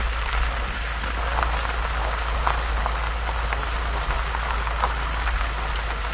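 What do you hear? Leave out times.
Vintage military jeep driving along a gravel track, heard close to the front wheel: a steady crackling crunch of gravel under the tyre over a low rumble.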